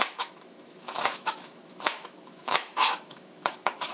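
Chef's knife mincing onion on a plastic cutting board: a string of irregular chopping strikes, each a sharp knock with a crisp crunch of onion.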